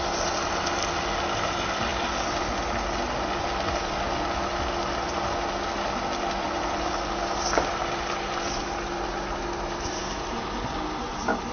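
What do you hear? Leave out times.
Canned tuna with tomato and onion sizzling in a nonstick wok on an induction cooktop, with scattered pops and a faint steady hum underneath.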